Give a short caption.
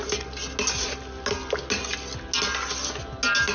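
Utensil stirring thick, sizzling tomato sauce in a metal pot, with irregular scrapes and clicks against the pot.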